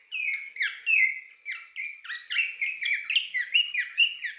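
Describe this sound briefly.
Horsfield's babbler (pelanduk semak) singing in full voice: a fast, unbroken run of short, clear whistled notes, each sliding up or down in pitch, broken by a few brief pauses.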